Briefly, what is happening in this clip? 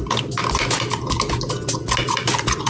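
Two raw eggs being whisked with a utensil in a plastic tub: a fast, steady run of light clicks and taps as the utensil beats against the sides and bottom of the container.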